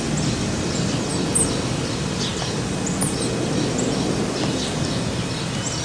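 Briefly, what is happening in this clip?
Distant jet airliner passing overhead: a steady low rumble that slowly eases, with small birds chirping over it.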